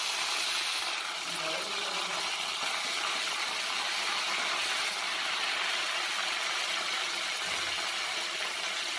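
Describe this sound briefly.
Ginger-garlic paste frying in hot oil in a kadhai.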